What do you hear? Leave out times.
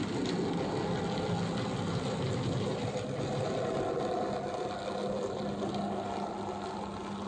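Model locomotive on a Minitrix 0-6-0 chassis running: a steady whir from its small electric motor and gears, with the wheels rattling over the rails.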